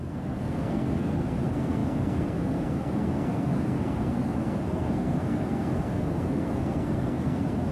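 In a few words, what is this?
waterfall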